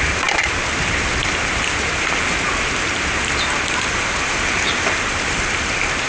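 Kitchen shears snipping through a small fish's belly and fins, a short crunchy cluster of clicks about half a second in, followed by faint ticks of handling over a steady outdoor hiss.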